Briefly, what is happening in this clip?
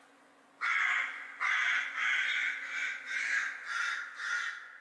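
A crow cawing.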